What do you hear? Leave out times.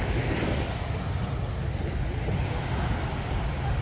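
Small waves washing onto a sandy beach.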